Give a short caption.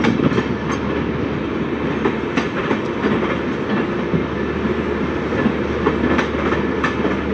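Passenger coaches of an Indian Railways express rolling past on the adjacent track: a continuous wheel rumble with steady clicking over the rail joints.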